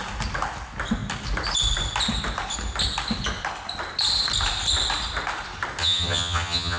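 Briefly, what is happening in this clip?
Table tennis rallies.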